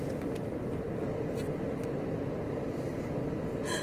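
Steady low rumble of an idling car engine. A brief high squeak cuts through about three and a half seconds in.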